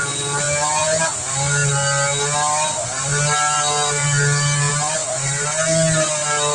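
Two-stroke NW258 chainsaw running, its engine pitch dipping and rising again and again as the chain takes load and frees up in the cut.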